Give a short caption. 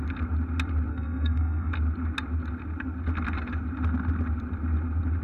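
Steady low rumble and hiss of a bicycle-mounted camera riding over brick paving, with wind on the microphone and many short sharp ticks and rattles from the bike and mount over the bricks.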